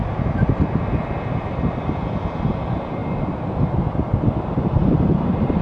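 Wind buffeting the camera microphone: a steady, fluttering low rumble with no distinct events.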